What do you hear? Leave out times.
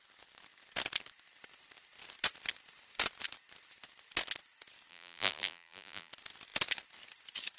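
Tape and masking material being torn off and pressed onto a motorcycle helmet by hand.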